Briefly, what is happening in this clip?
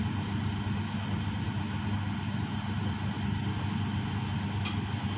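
Engines and hydraulic machinery of an HH-50 hydraulic drilling rig running at a steady pace: a loud, even drone with a deep hum.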